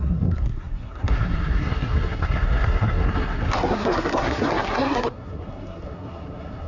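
Water rushing and splashing along a moving kayak's hull, over a low rumble. The splashing is loudest for about a second and a half near the middle, then drops to a softer wash.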